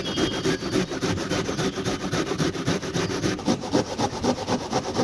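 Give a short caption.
Onion being grated on a metal box grater: a long run of rapid, even rasping strokes.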